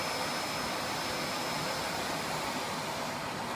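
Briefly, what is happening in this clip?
A Siemens iQ700 front-loading washing machine turning its drum with a steady low hum.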